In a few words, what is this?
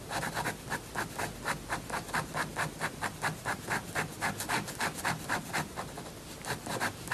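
pen on paper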